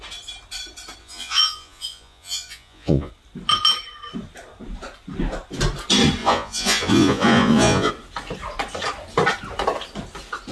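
Dishes and cutlery clinking and clattering. There are two short ringing clinks in the first half, then a denser run of clatter around the middle.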